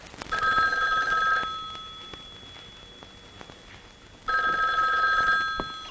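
Telephone bell ringing twice, each ring about a second long, with the ring lingering and fading after it.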